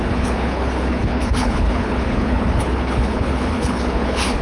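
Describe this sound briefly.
Paper and notebook pages being handled: soft rustles, crinkles and light taps.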